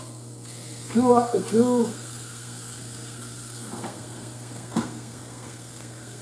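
Rib eye steak sizzling steadily in a preheated pan under the broiler as it is laid in with tongs. The sizzle stops short near the end.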